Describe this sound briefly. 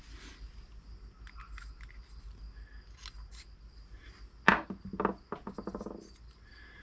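A chainsaw piston and other small metal parts handled on a workbench: light knocks and clicks as the piston is picked up and turned over.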